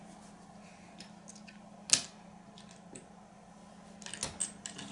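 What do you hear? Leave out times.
Small plastic Lego pieces clicking and tapping as they are handled and pressed together on a wooden tabletop: scattered sharp clicks.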